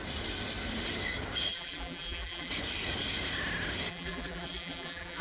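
Bombardier Flexity Swift tram's steel wheels squealing on curved rails as it runs away around the bend, several high shifting tones over a low running rumble.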